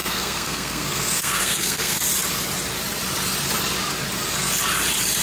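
Aurora slot car running laps on a small plastic oval track: a faint buzzing hiss from the tiny motor and pickups on the rails, swelling twice as the car comes round near the microphone, over a steady low hum.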